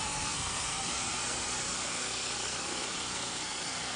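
Steady mechanical hum with a continuous hiss.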